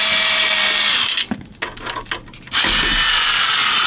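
Small cordless electric screwdriver spinning off the hex nuts on a banjo's tension hooks. It whines steadily, stops for about a second and a half with a few clicks, then runs again, its whine sinking in pitch near the end.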